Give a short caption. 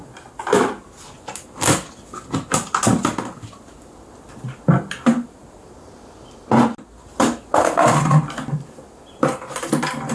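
Empty plastic paint bucket being handled and its snap-on lid pried off: irregular hollow plastic knocks, clicks and creaks.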